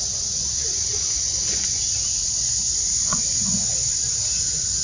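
Steady high-pitched chorus of insects in tropical forest, even throughout, with a couple of faint brief sounds a little past the middle.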